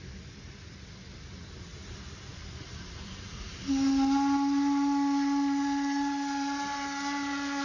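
Steam locomotive approaching with a low rumble that grows louder. About three and a half seconds in, its steam whistle sounds one long, steady, loud blast, over the hiss of steam venting.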